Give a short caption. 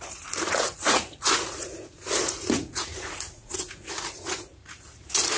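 Hands squeezing and kneading glossy slime packed with small foam beads: irregular crackling and crunching of the beads and slime.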